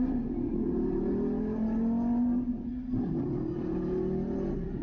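Teenage boy imitating a sports car engine with his voice into a microphone. A rising engine note is held for nearly three seconds, breaks off briefly, then rises and holds again like a second rev.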